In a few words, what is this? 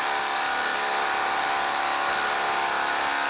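impact driver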